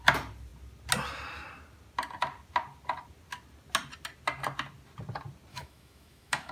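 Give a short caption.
Irregular light metallic clicks and taps as a hand screwdriver snugs up the screws holding thin aluminium brackets to a pair of 12 V switching power supply cases, which are being handled.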